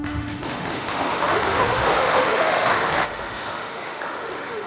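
Audience clapping and applauding, building up and staying strong for a few seconds, then dropping suddenly to quieter applause a little after three seconds in.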